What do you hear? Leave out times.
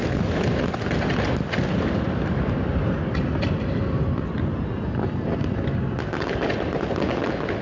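Fireworks display.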